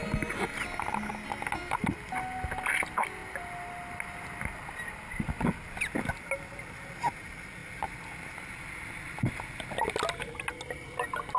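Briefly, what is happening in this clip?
Underwater sound picked up by a camera in its housing during a freedive: scattered clicks and knocks over a low rush of water.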